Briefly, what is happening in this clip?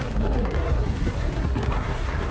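Jeep driving off-road on a dirt track, its engine almost buried under heavy wind buffeting on the microphone.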